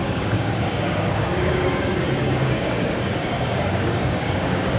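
Steady low rumble and hum of background noise, with no distinct events standing out.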